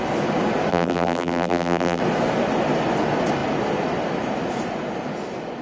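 Steady rushing drone of an airliner's cabin noise, the engines and airflow heard from a passenger seat, growing slightly at the start and fading away near the end.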